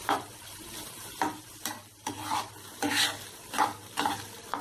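A red plastic spatula stirring boondi curry in a nonstick pan: about nine short scrapes at uneven spacing as the coriander is mixed in.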